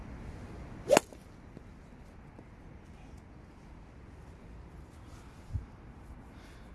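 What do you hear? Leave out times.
A golf club striking a ball into a practice net.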